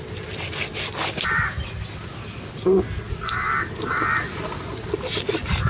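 Bird cawing three times, short harsh calls a second or two apart, over light scraping and clicking as a fish is scaled by hand on a stone.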